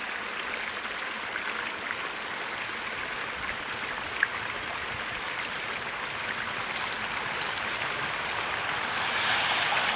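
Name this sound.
train horn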